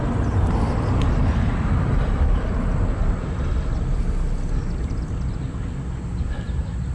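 Shallow creek water running over rocks, a steady wash with a low rumble underneath that eases slightly toward the end.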